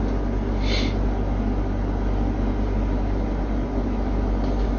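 Steady low hum of room noise, with one brief paper rustle about a second in as the CD's obi strip is handled.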